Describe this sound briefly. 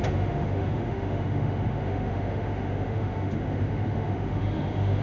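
Steady low hum and background noise inside a Mumbai suburban local train's coach, with a few faint clicks.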